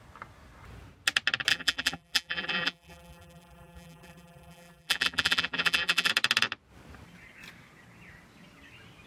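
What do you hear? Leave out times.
Screws being turned into wood with a hand screwdriver.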